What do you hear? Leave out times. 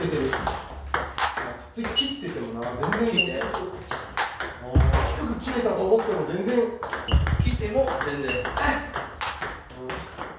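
Table tennis ball being struck by paddles and bouncing on the table, a quick series of sharp clicks, with a man talking over them.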